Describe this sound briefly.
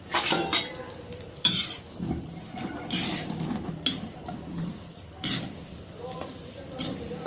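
Coarsely ground moong dal going into hot ghee in an iron kadhai with a light sizzle.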